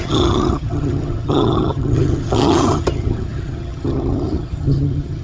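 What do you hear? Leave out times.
Domestic cat purring steadily at close range.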